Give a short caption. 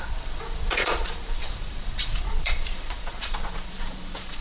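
Scattered sharp clicks and knocks from hands working on the radiator hose and nearby parts in a Ford AU Falcon's engine bay, over a steady low rumble.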